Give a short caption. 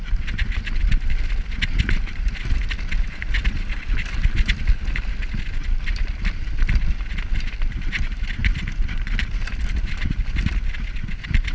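Road bike rattling and clattering over rough cobblestones, picked up through a camera mounted on the handlebars: a constant rush of jolting knocks over a low rumble.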